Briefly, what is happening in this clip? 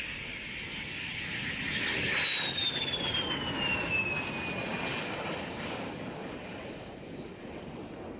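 Military jet flying past.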